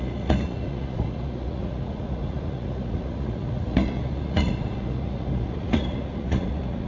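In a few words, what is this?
passenger train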